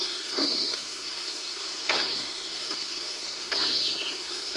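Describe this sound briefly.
Prawns sizzling in hot mustard oil in a non-stick pan.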